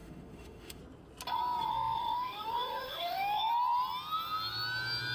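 Jet engine spooling up: nearly one and a half seconds in, a whine starts suddenly, and several tones rise in pitch over a few seconds and then level off. A low steady hum joins near the end.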